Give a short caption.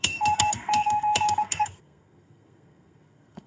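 Telegraph key tapping out Morse code.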